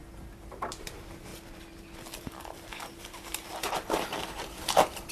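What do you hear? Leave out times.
Footsteps and handling knocks as a towel-wrapped baby monkey is carried over a wooden deck and laid on a stainless steel table.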